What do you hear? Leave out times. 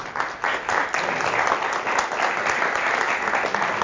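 Audience applauding.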